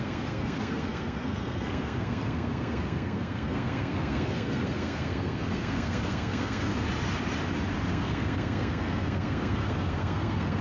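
Union Pacific double-stack container train rolling past with steady wheel-on-rail noise from the well cars. Over the last few seconds it grows louder, with a stronger low rumble as the mid-train distributed-power diesel locomotives approach.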